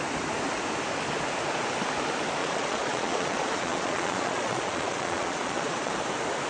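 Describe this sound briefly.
Mountain stream's water rushing steadily.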